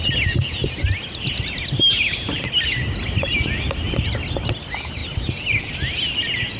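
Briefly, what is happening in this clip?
Many small birds singing at once in a dense chorus of short chirps and trills over a steady high insect trill.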